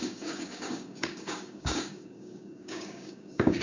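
Wooden rolling pin rolling dough out on a stone countertop, knocking sharply against it a handful of times.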